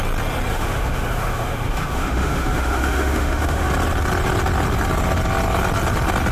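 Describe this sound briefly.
Yamaha R15M's 155 cc single-cylinder engine running on the move.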